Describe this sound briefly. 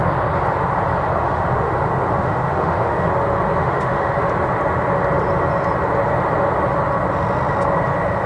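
Boeing 747's four jet engines running at taxi power: a steady roar with a faint high whine.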